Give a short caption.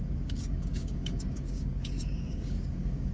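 A utensil stirring food in a small metal pot gives irregular light scrapes and clicks. Under it runs the steady low hum of an idling truck engine.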